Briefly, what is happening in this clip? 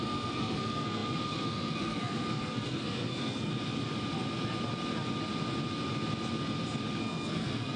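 Steady cabin noise inside a Boeing 777-200 descending toward landing: the rumble of airflow and jet engines, with a constant high whine above it.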